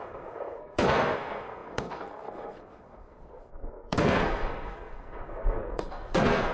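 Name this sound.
firework cake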